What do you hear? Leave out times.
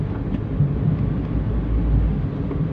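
Steady low road and engine rumble heard from inside a moving vehicle in slow city traffic.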